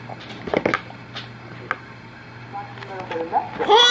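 A baby fussing while being spoon-fed: a few soft clicks, then near the end a short, high-pitched vocal cry that rises and peaks just before it stops. A low steady hum sits underneath and stops shortly before the cry.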